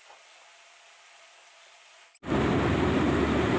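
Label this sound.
background noise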